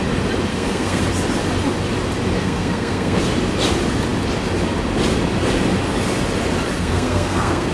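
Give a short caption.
Empty coal hopper cars of a freight train rolling past, a steady rumble of steel wheels on rail with a few sharp clicks.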